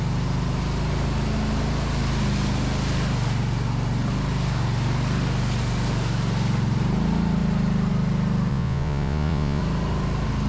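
Off-road vehicle's engine running steadily, its pitch rising for a couple of seconds about seven seconds in, over a steady rushing noise.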